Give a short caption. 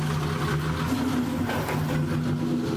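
BMW E30's engine idling steadily, a low, even running note.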